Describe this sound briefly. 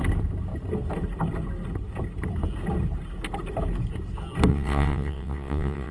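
Gusty wind rumbling on the microphone of a boat on choppy water, with waves knocking and slapping against the hull.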